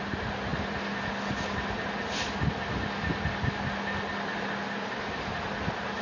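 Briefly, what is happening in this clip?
Marker pen writing on a whiteboard, with soft irregular taps and strokes and a few short high squeaks, over a steady hum.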